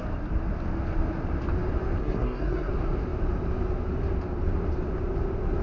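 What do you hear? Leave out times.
Vehicle driving on the highway, heard from inside the cab: a steady low rumble of engine and tyres on the road.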